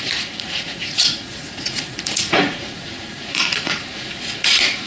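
Sharp clicks and light knocks of tools being handled on a workbench as an adhesive cartridge is fitted into a caulking gun, about half a dozen separate clicks with the loudest near the end.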